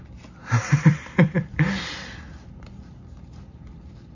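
A man chuckling quietly: a few short, breathy laughs starting about a second in, trailing off into an exhale.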